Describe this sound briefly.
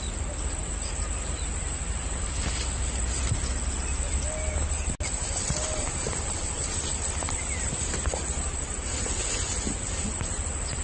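Insects trilling steadily at a high, even pitch.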